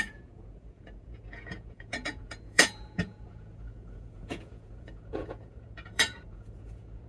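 Metal fork and knife clinking against a ceramic dinner plate: a handful of sharp clinks and taps, one leaving a brief ringing tone.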